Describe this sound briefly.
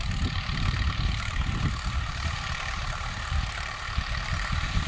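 Vladimir T-28 tractor with a T-40 air-cooled diesel engine running steadily under load as it pulls a wheel rake through hay.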